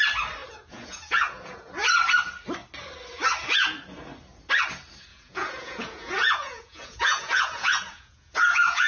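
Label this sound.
dog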